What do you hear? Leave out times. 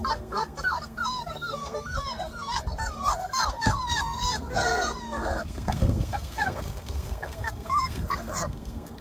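Labrador retriever puppies whining and yelping.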